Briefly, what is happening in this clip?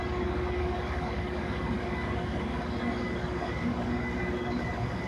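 Loram rail grinding train's diesel engines running as it pulls slowly away: a steady low rumble with steady high whining tones over it.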